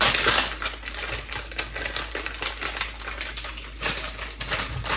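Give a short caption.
Plastic packet of frozen shredded coconut crinkling and rustling as it is handled and opened by hand.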